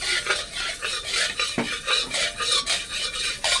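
A metal spatula scraping and sweeping around the inside of a metal wok in quick, repeated strokes, spreading a little oil over the pan.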